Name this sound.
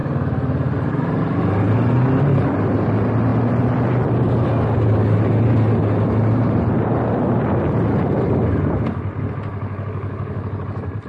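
motorcycle engine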